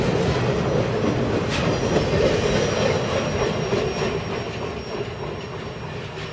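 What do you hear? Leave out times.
Freight train's double-stack intermodal well cars rolling past on steel wheels.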